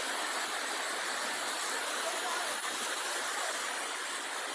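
Steady rush of water in a tidal creek, an even hiss with no breaks.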